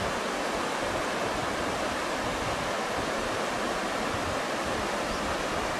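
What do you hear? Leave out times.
River water rushing steadily over shallow rocky rapids.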